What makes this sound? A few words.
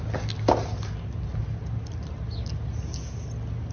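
chewing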